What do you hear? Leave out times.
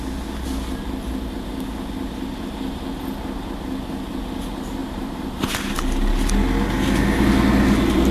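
Engine of a Mercedes-Benz Citaro G articulated city bus running while the bus stands still, heard from behind.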